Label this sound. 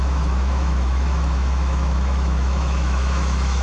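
diesel engine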